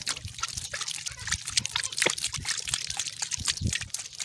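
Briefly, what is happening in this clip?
Water poured onto dry garden soil around seedlings.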